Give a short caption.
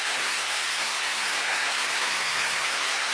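A large audience applauding in an auditorium: dense, steady clapping from many hands.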